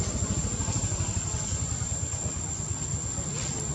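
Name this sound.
engine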